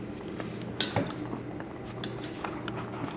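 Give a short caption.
Light clinks and small knocks of tableware and a glass pickle jar being handled on a table.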